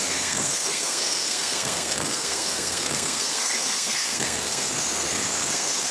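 Live rock-and-rap band on a loud festival PA, so loud that the phone's microphone overloads and smears it into a dense, hissy roar, with low bass notes pulsing underneath.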